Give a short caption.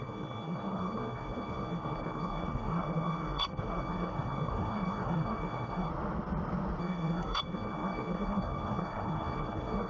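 Steady car engine and road noise.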